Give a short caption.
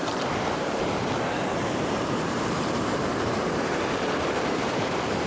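Ocean waves breaking and washing over coastal rocks.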